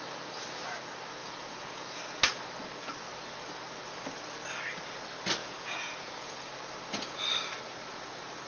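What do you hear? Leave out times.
Scattered short throat noises, swallows and small vocal sounds from a man drinking mustard, about ten brief ones spread through, over a steady hiss.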